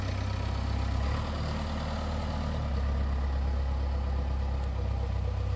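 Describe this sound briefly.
JCB Eco backhoe loader's diesel engine running steadily as the machine works.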